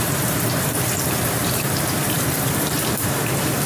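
Red chilies and chopped green chilies sizzling in hot oil in a pan: a faint, steady crackle with scattered small pops.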